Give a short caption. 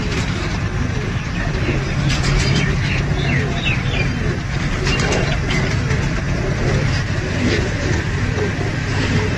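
Domestic pigeons cooing, a low coo repeated over and over, with scattered short clicks.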